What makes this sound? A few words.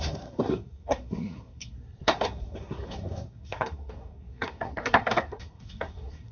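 tool handling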